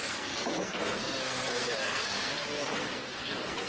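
Radio-controlled electric touring cars racing on an indoor carpet track: motors whining as the cars pass, with a few sharp knocks.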